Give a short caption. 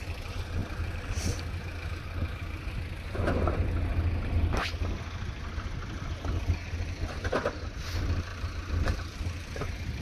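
Diesel engine of heavy machinery running steadily at idle, with a few sharp clanks and knocks scattered through.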